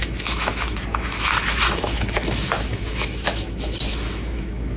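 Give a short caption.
Paper planner stickers being peeled from their sheet and pressed onto planner pages.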